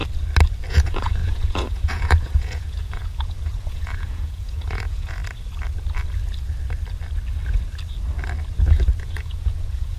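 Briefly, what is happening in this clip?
Paddling a Decathlon Itiwit 1 inflatable kayak on calm water: paddle blades dipping and dripping, with short knocks and scrapes of the paddle against the hull.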